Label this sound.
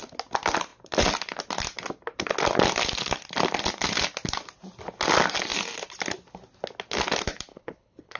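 plastic bottle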